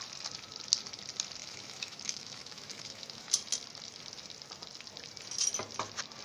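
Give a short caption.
Tomato masala frying in oil in a pan: a steady sizzle with scattered crackles.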